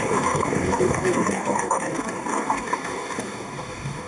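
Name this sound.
scuba bubbles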